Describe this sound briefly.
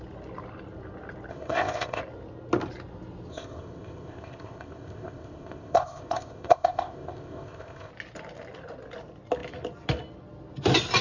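Iced drinks being made by hand: ice clattering in plastic cups, liquid poured over it, and cups, scoops and jugs knocked and set down on a steel counter, in irregular bursts.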